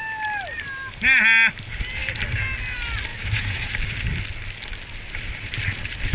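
People calling out among the trees: a rising-and-falling call, then a loud held shout about a second in, and a falling call just after. Then skis running through deep powder snow with wind rumbling on the microphone, growing louder, with a few low thumps near the end.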